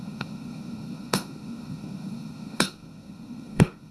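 A 3D-printed ABS peg being squeezed by hand into a tight-fitting hole in a second printed cube gives a faint tick and then three sharp clicks a second or so apart. The clicks are the printed layers ratcheting past each other as the joint forces together and locks.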